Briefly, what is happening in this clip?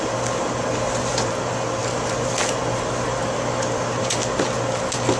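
Jump rope slapping the pavement in a series of sharp clicks.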